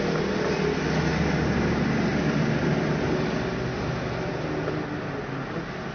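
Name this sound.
traffic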